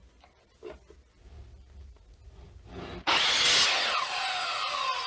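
Sliding miter saw cutting the corner off a plywood template: the saw comes in suddenly about three seconds in, loudest at first, then its whine falls steadily in pitch as the blade spins down after the cut. A few faint clicks come before it.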